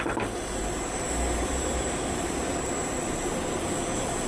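Rewound RCtimer 5010 brushless gimbal motor, energised by an AlexMos gimbal controller, giving a steady hiss with a faint high whine while it holds the arm and jitters. The owner puts the jitter down to the controller's gains being set too high. Two short sounds come right at the start.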